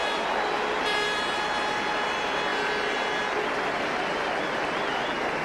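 Large stadium crowd applauding and cheering steadily, with long held horn toots sounding over the applause until about the middle.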